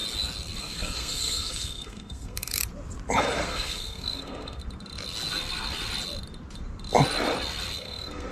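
Daiwa N'Zon feeder spinning reel being cranked under load from a hooked fish, its gears whirring. It runs in three spells with two short pauses, picking up sharply after each.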